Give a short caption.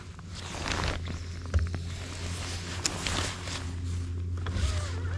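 Electric bow-mount trolling motor humming steadily as the bass boat moves.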